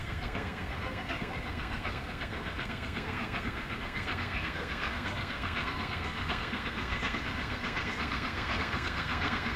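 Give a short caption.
Flying Scotsman, a Gresley A3 Pacific three-cylinder steam locomotive, working hard with a train up the line towards the listener, its exhaust beating rapidly and growing louder as it approaches.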